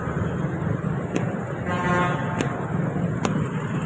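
Steady traffic noise from engines and tyres on a wet, flooded street. A vehicle horn sounds for about a second, starting about two seconds in, and a few sharp clicks come through.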